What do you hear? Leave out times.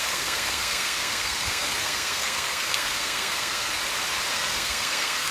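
A thin waterfall dropping down a rock cliff, heard as a steady, even hiss of falling water.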